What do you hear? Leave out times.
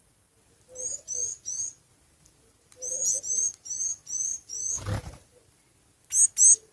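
Blue waxbills giving thin, high-pitched "tsee-tsee" calls.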